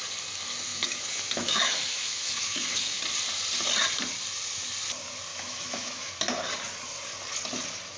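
Mutton masala with curd sizzling in an aluminium pressure cooker while a metal spoon stirs it, with the spoon knocking and scraping against the pot now and then.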